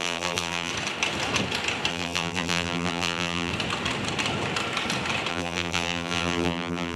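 Steady engine idling with wind buffeting the microphone, which adds a running crackle.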